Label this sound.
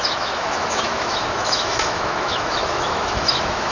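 tennis ball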